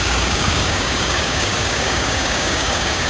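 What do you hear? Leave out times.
Fountain jets spraying and splashing down into the basin: a steady rushing hiss, under a low hum of street traffic.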